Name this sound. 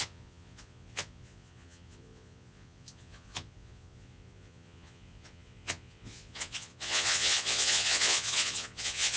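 card pack wrapper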